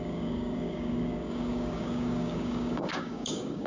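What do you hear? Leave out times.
A steady machine hum.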